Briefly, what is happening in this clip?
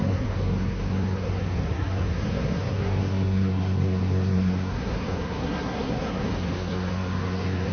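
Turbocharged four-cylinder engine of a Peugeot 306 running at a steady speed on a dyno, with air rushing over it, heard as a constant low hum and a broad hiss.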